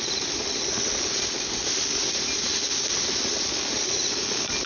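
Skewered meat grilling over the open flame of a wood-burning camp stove, a faint steady sizzling hiss, with a few faint metal clicks near the end.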